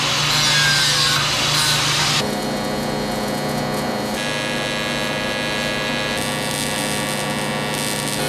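TIG welding arc on aluminium buzzing steadily, a mains hum with a hiss over it. The tone changes in steps every two seconds or so.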